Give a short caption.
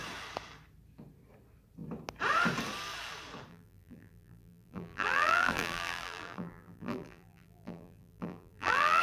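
Cordless power screwdriver whirring in four runs, each rising in pitch as the motor spins up, turning the screws on a wall light switch. The last run is the longest.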